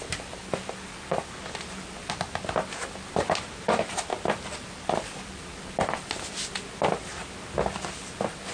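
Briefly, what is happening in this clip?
Ballet flats stepping on a hard wood-look floor.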